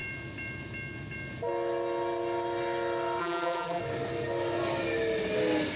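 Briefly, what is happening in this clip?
Amtrak GE Genesis P42DC locomotive sounding its horn at a grade crossing, over a steadily ringing crossing bell.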